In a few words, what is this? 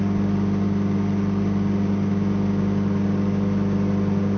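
microwave oven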